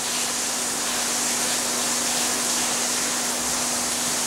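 Steady hiss of running water over salmon roe on a gauze sieve, with a steady hum underneath.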